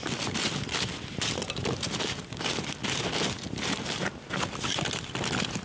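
Wood fire of dry twigs crackling, with irregular sharp snaps several times a second as wood is pushed into the flames.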